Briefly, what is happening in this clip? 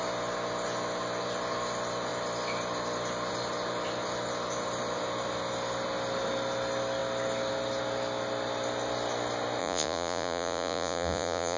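Aquarium filter pump running steadily: a constant motor hum with the wash of moving water over it.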